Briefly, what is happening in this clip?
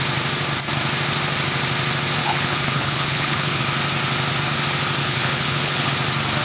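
An engine running steadily at an even speed, a constant drone with no change in pitch.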